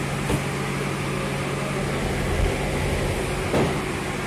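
Loud, steady machine hum and rush with a constant low drone. Two short knocks from cardboard cartons being handled come through it, about half a second in and again near the end.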